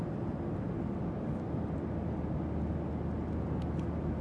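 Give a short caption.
Steady cabin noise of a Boeing 737-700 in flight: a constant rush of air and engine with a low hum underneath, and a few faint clicks.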